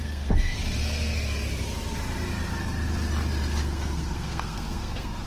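A car door shuts with a single loud thump about half a second in, followed by the low, steady rumble of a car engine running.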